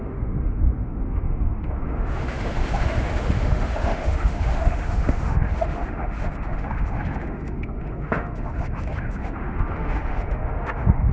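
Dried banana leaves rustling and crackling as bundles of them are handled and laid out, growing louder about two seconds in, over a low rumble of wind on the microphone.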